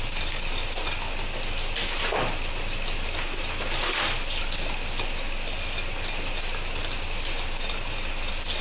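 Wire whisk beating thick cupcake batter in a glass bowl, its wires ticking against the glass about three or four times a second, with two louder strokes about one and a half and three and a half seconds in.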